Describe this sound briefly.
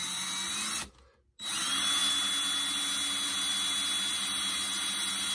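Cordless drill boring through a metal bracket with a twist bit: the motor spins up with a rising whine.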